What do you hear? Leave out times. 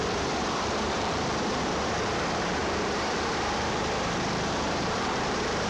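Rescue helicopter hovering close by: the loud, steady running of its turbine engines and rotors, with no pause or change.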